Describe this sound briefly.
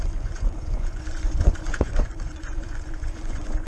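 Lime rental bike rattling and knocking as it rides over a pavement, with wind rumbling on the handlebar-mounted microphone and a steady hum underneath.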